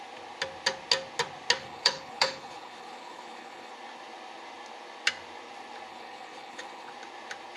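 Safety wire pliers clicking sharply as they are worked on steel safety wire on a carburetor. There is a quick run of about seven clicks, roughly four a second, then single clicks a few seconds later, over a steady background hiss.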